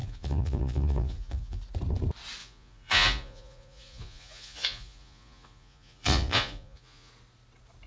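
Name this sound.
gas burner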